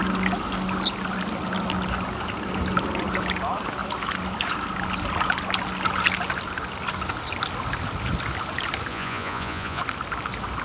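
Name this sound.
water waves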